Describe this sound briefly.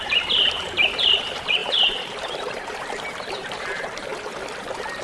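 Dough frying in hot oil in a pan: a soft, steady sizzle.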